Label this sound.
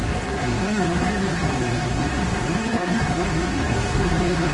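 model airplane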